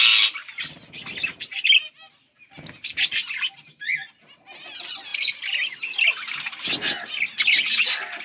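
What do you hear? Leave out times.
A flock of budgerigars chirping and warbling in a constant busy chatter.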